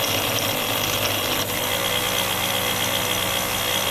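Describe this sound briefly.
Small electric bench machine for restoring the sealing end of a Bosch common-rail piezo injector valve pin, running with a steady buzz and low hum.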